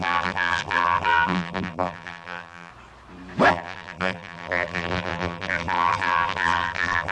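A dog barking in quick runs of short, sharp barks, about four a second. The barking lulls about one and a half to two and a half seconds in and then builds back to steady barking near the end.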